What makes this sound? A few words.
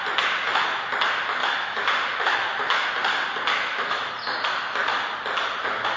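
table tennis ball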